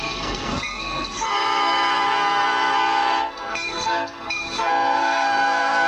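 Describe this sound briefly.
Horn of a pair of EMD GP16 diesel locomotives sounding for a grade crossing.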